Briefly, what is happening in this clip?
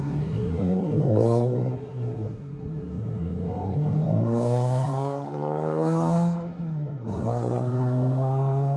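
Tuned hatchback cars, a VW Golf and a Ford Focus among them, accelerating hard one after another, each engine note climbing and dropping back through several quick upshifts.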